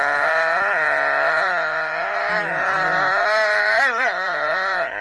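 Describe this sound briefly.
Siberian husky "talking": one long, unbroken howl-like vocalisation that wavers up and down in pitch.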